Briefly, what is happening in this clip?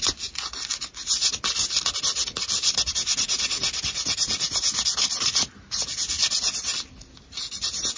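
Plastic model parts being sanded by hand.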